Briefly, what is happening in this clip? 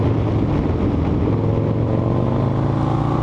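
Harley-Davidson Sportster V-twin, bored out to about 90 cubic inches with Red Shift 643 cams, under way at speed.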